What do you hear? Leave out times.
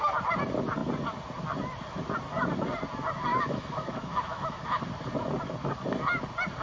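A flock of waterbirds calling continuously, many short overlapping calls with no pause.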